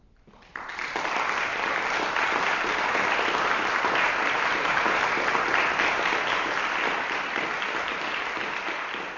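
Audience applauding: after near quiet, a crowd of many hands breaks into clapping about half a second in, holds steady, and begins to thin near the end.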